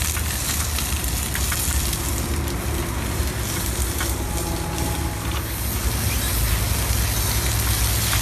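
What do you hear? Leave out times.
Green beans sizzling as they are stir-fried in a ceramic-coated frying pan on a portable butane cassette stove, with the spatula scraping and tossing them in the pan. A steady low hum runs underneath.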